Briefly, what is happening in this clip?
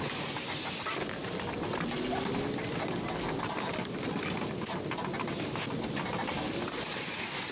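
Boxed kitchen cabinets being handled on the back of a box truck and set down on the driveway: scattered knocks, scrapes and cardboard clatter.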